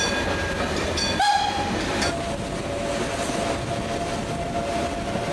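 Steam locomotive whistle of a 1916 Furka steam cogwheel train: a short higher note about a second in, then a long steady whistle held through the rest, over the running noise of the train.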